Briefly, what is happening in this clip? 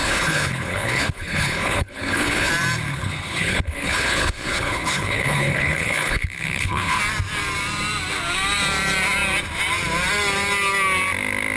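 Motocross bike's engine heard from a camera on the bike, revving up and down repeatedly as it races round the track, its pitch rising and falling again and again.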